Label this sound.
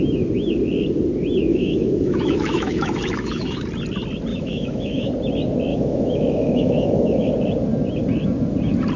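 running water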